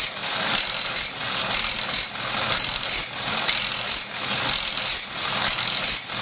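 Automatic band-saw blade sharpener running: the grinding wheel dips into each tooth of the band-saw blade as the feed pawl steps the blade along, a grinding whine pulsing about twice a second over the motor's hum.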